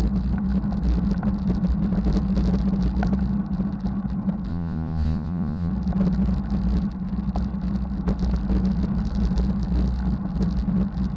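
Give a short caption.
Steady, loud, low rumble of riding noise from a camera mounted on a road bicycle: wind buffeting the microphone together with tyre and road noise.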